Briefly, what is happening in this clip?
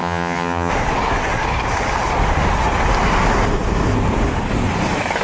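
High Speed Train (InterCity 125) passing close at speed.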